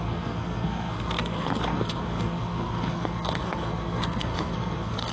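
Cardboard box being opened by hand: scattered sharp clicks and short scrapes as its flap and tab are worked loose, over a steady low hum.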